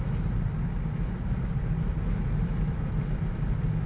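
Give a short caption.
Road noise heard inside a car cruising at highway speed: a steady low rumble of tyres and engine with a lighter hiss of tyres and wind above it.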